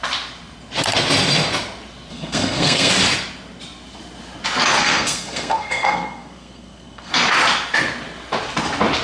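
Kitchen cupboards and drawers being opened and closed, with things being shifted around inside them. The bursts come roughly every two seconds, with light clinks between them.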